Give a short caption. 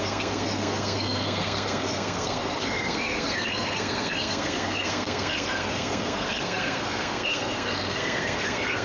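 Outdoor garden ambience: birds chirping in short high calls over a steady background hiss.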